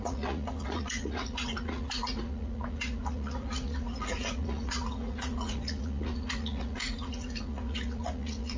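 A person chewing kimchi, faint and close, with many short irregular clicks as metal chopsticks pick at a stainless steel bowl, over a steady low hum.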